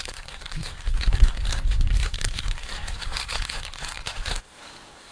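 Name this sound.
rustling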